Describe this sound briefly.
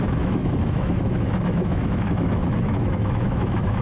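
Great Coasters International train running at speed on a wooden roller coaster track: a loud, steady rumble of wheels on the wooden rails.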